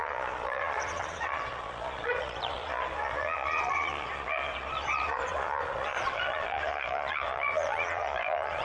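Many boarding-kennel dogs barking and yipping at once, their calls overlapping without a pause.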